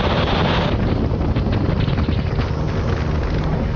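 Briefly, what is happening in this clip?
Outboard motor on a bass boat throttling up.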